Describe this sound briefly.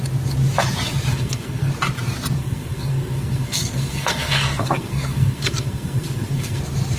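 Pages of a large hardcover photo book being turned by hand.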